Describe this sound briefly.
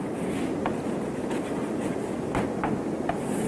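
Chalk writing on a chalkboard: faint taps and scratches as words are written and underlined.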